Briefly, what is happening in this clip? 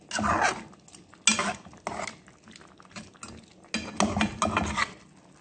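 A metal slotted spoon scraping and knocking against a pan while stirring chicken pieces in adobo sauce.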